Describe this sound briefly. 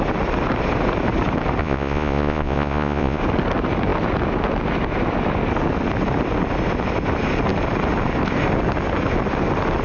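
Wind rushing over the microphone while riding a Mototec Thor 60V electric scooter at speed: a loud, steady, unbroken rush, heaviest in the low range.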